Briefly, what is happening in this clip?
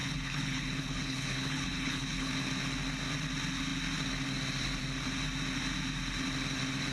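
Small airplane's engine and propeller droning steadily in cruising flight, heard from a camera mounted on the aircraft, with a constant rush of air over the microphone.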